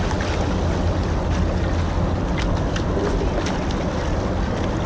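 Rowing eight gliding with the blades held off the water: water hissing along the hull under steady wind rumble on the microphone, with a few light ticks.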